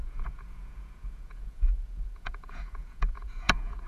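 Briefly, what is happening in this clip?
SSR150 four-stroke pit bike heard through a helmet-mounted camera: a muffled, low rumble of engine and wind buffeting, with scattered knocks and clicks.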